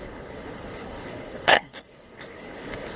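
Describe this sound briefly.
Scattered sharp clicks and knocks of metal climbing hardware (a tandem pulley and carabiners on a steel zipline cable, with gloved hands gripping the cable) over a steady hiss. The rider is hauling himself hand over hand because the rope pulley will not roll on cable.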